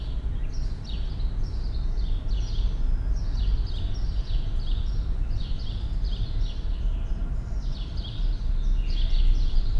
quite spring ambience in backyard, black cap (Möcnchsgrasmücke) and other birds
(Raspberry PI Zero / IQAudioZero / Primo EM172)